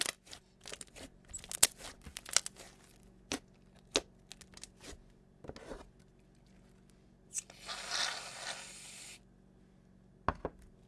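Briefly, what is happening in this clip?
Thick slime being squeezed, pressed and stretched by hand, giving repeated sticky pops and crackles.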